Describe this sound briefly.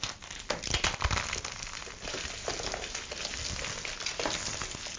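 Dry, glitter-coated soap crunching and crumbling as it is crushed between the hands.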